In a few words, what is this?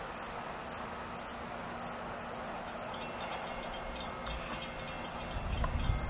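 crickets and train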